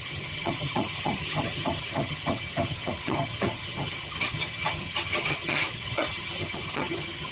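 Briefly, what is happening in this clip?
Soup boiling in a saucepan on a gas stove.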